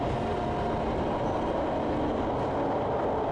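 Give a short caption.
Interior noise of an SMRT C151 metro train under way: a steady rumble of wheels on rail.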